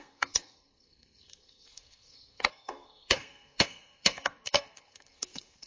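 About ten sharp metal knocks on a hay rake's drive-wheel hub and axle, irregularly spaced and some in quick pairs. They come as a couple of strikes, a pause of about two seconds, then a quicker run of blows.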